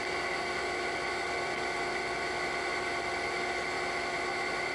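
A steady machine hum with several high, even whining tones over a hiss, unchanging throughout.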